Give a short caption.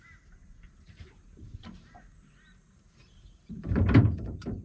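Scattered bird chirps and calls over a quiet riverside background.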